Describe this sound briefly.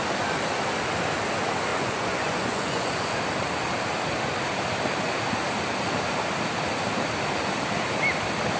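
Muddy flash-flood water rushing across a wide stony riverbed, a steady, unbroken rushing noise.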